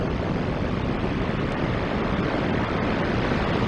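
Ocean surf breaking on the shore, mixed with wind, as a steady even noise.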